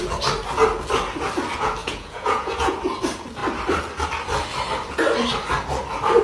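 A dog panting rapidly in short, quick breaths.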